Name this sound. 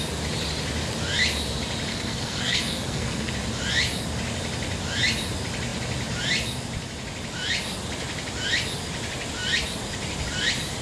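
animal call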